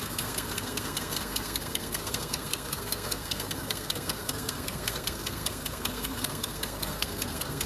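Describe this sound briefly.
Tractor diesel engine running steadily with a fast, even knock, powering a groundnut thresher.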